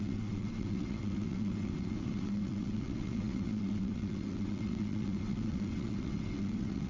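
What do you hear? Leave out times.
Boeing 777-300ER's GE90-115B turbofan engines heard from inside the cabin at taxi power: a steady low drone with a faint, steady high whine on top.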